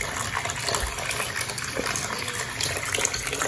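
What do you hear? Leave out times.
Bathtub tap running, a stream of water pouring into a filling tub.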